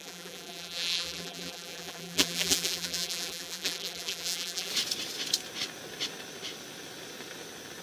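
Clothing and ice-fishing tackle being handled: a brief rustle, then a quick run of sharp clicks and rustles from about two to six seconds in, over a steady hiss.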